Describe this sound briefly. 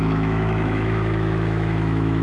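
BMW E60 M5's S85 V10 idling just after a cold start, a steady exhaust drone. It runs rough with the cold-start misfire typical of these engines.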